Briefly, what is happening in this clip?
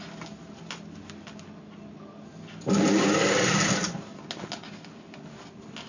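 Industrial sewing machine stitching a seam through denim in three runs.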